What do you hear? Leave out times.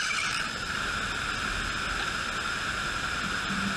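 Radio-controlled rock crawler with an electric motor climbing over bare rock.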